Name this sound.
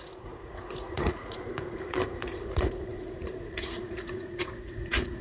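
clicks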